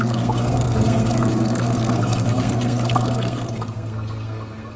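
Water trickling and dripping down a moss-covered waterfall in a small terrarium, over a steady low hum. The trickle grows quieter about three and a half seconds in.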